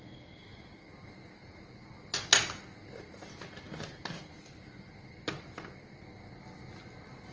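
A metal spoon clicking against a ceramic plate: a few sharp clicks, the loudest a quick pair about two and a half seconds in, over faint room noise.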